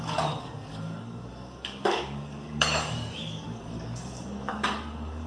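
A few short, sharp metallic clinks and knocks from hand work on a pickup's tailgate trim and tools, the loudest about two and a half seconds in, over a low steady hum.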